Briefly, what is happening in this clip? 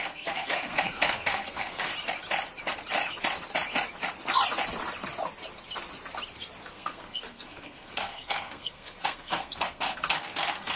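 Chickens pecking grain from feed trays: a fast, irregular patter of beak taps.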